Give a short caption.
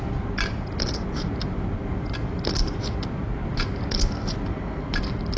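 Poker chips clicking against each other as a player fiddles with a stack.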